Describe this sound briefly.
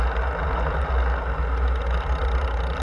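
Wind rumbling on the microphone of a camera mounted on a moving bicycle, with tyre noise on the pavement and scattered clicks.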